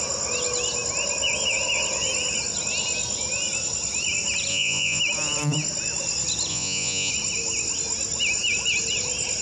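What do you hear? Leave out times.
Insect chorus: a steady high-pitched drone with repeated trains of chirping.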